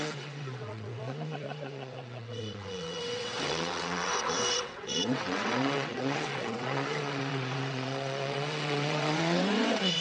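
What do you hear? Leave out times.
VW Golf Mk1 rally car engines revving at full throttle through the gears on a series of passes. The pitch climbs and drops again and again with each gear change and drive-by, with short breaks where one clip cuts to the next.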